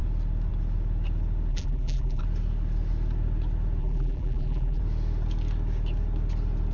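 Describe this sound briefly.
A 2002 Audi A6 (C5) driving: a steady low drone of engine and road noise.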